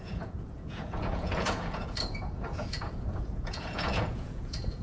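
Bursts of mechanical rattling and clicking, roughly once a second, over a low steady rumble.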